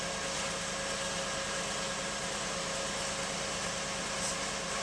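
Amphibious ATV engine running steadily close by, an even, unchanging drone with a constant hum and whine.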